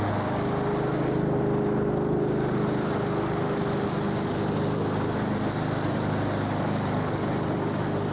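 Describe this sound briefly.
Gas-engine walk-behind rotary lawn mower running steadily while cutting grass.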